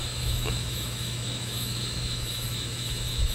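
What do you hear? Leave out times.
Crickets chirping steadily in the night over a low steady hum.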